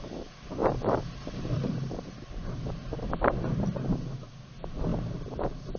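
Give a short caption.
Strong wind buffeting the trail camera's microphone: a low rumble that comes in gusts, swelling and fading.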